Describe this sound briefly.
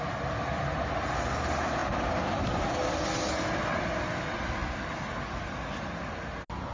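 Neoplan electric trolleybus passing close by.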